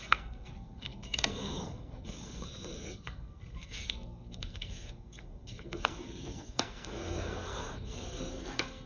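A sheet of A4 paper being folded and creased by hand: soft rustling and sliding as fingers press along the fold, with scattered crisp crinkles and taps.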